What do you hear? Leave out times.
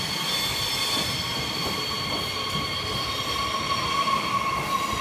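Regional passenger train rolling slowly along a station platform.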